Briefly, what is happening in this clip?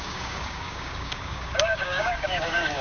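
Semi-truck's engine running low and steady, heard inside the cab as the truck rolls slowly.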